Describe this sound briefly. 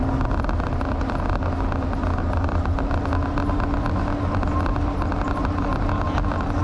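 A car driving along a street: steady low engine and tyre rumble with a constant hum.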